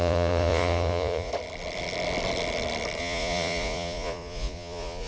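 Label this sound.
dirt bike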